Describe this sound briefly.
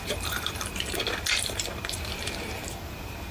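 Close-miked chewing of cooked whelk meat, with many short clicks and smacks as a fork picks the meat from the shells.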